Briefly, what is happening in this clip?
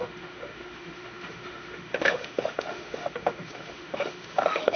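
A wooden spoon stirring garlic frying in oil in a metal pot: quick light knocks and scrapes of the spoon against the pot over a steady low sizzle.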